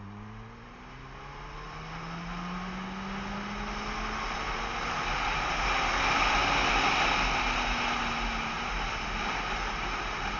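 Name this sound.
car engine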